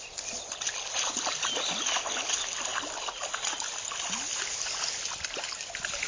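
Water splashing and trickling, with many small, irregular splashes over a steady rush of moving water.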